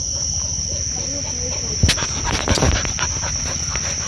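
Crickets or other insects chirring in one steady high tone. About two seconds in, a quick cluster of sharp crackles and knocks lasts about a second, much louder than the chirring: grass rustling or thumping close to the microphone.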